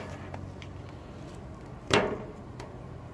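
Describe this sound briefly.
Flat-blade screwdriver prying the plastic cover off a Pontiac Firebird Trans Am pop-up headlight motor: a few light clicks.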